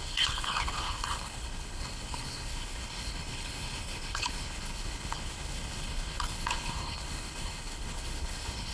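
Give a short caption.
A metal spoon clinking and scraping against a small metal camping pot in sharp, irregular clicks, about a dozen in all, over a steady high-pitched background drone.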